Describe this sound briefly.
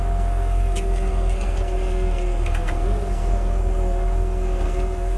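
Cat 306 CR mini excavator running under working load as it digs and swings, with a steady whine over a low diesel rumble.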